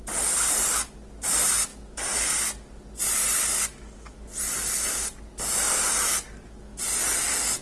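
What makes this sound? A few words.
airbrush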